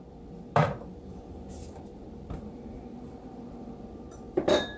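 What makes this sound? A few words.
food processor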